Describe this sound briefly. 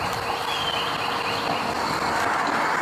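Outdoor lakeside ambience: faint short bird chirps come and go over a steady background hiss.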